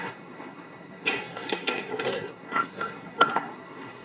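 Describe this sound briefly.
Metal parts of a Monarch lathe's gear-shifter clinking and knocking as the shifter arm is worked into position inside the headstock.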